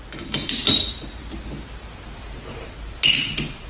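Metal lever cap of a block plane clinking against the blade and plane body as it is set back in place and seated: a cluster of sharp clinks with a brief metallic ring about half a second in, and another clink near the end.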